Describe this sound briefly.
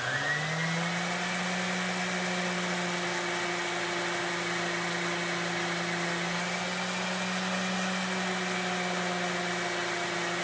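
Random orbital sander with 120-grit paper starting up.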